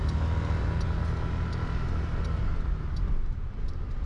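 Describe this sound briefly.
Steady low road and engine rumble heard from inside a moving car.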